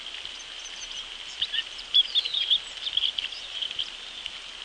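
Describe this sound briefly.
Outdoor pond ambience in rain: a steady hiss of rainfall under a constant high-pitched drone, with many short bird chirps and calls scattered through it.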